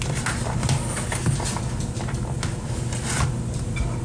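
Light, scattered clicks and taps of a measuring cup tipping cooked rice into glass meal-prep containers, with the rice pattering as it lands. A steady low hum lies underneath.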